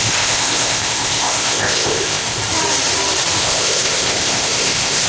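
Chicken curry with potato, capsicum and onion sizzling as it fries in oil in a pot, a steady crackle at the bhuna (frying-down) stage.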